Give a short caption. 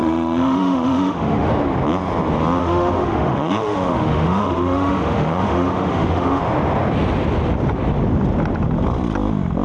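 Motocross dirt bike engine revving hard and easing off again and again, its pitch climbing and falling as the throttle is worked through the track's corners and straights.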